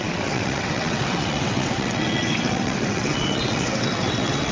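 Busy street noise: a steady traffic rumble with a murmur of voices mixed in.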